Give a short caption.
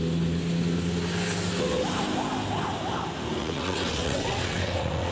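Fire trucks in a convoy driving past with their heavy engines running.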